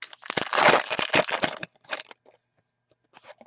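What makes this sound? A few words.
card pack wrapper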